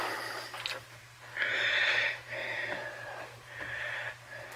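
A man breathing audibly through his nose, several short breaths, the strongest about two seconds in, over a faint steady electrical hum.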